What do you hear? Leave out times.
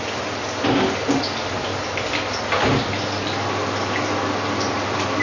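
Fritters frying in a pan of hot oil: a steady sizzle over a low hum, with a few sharp pops and cracks now and then.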